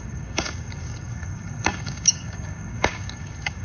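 Adler hatchet chopping into a small piece of firewood: three sharp strikes about a second and a quarter apart, with a shorter, higher crack between the second and third.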